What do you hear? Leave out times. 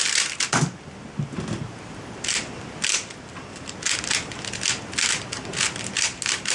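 Dayan Zhanchi 3x3 speedcube's plastic layers clicking and clacking as they are turned fast by hand, in rapid bursts of turns with short pauses.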